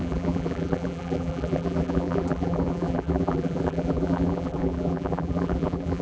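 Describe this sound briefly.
Golf cart driving along an unpaved dirt road: a steady rumble of its tyres and running gear, with wind buffeting the microphone.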